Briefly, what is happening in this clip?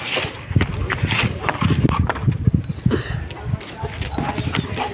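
Irregular light clicks and scuffs as a Labrador moves about on concrete, her claws tapping the ground.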